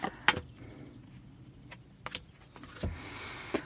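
Laminated oracle cards drawn from the deck and laid on a table: a handful of short, sharp clicks and taps, with a dull tap about three seconds in and a soft slide near the end.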